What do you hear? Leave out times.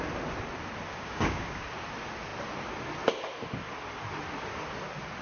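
Steady rushing and bubbling of water in aerated koi tanks.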